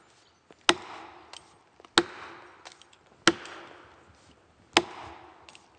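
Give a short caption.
Plastic felling wedges in the back cut of a spruce being driven with a long-handled hammer.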